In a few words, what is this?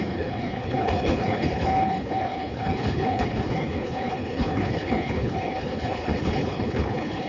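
freight train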